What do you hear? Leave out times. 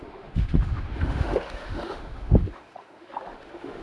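Water sloshing and gurgling.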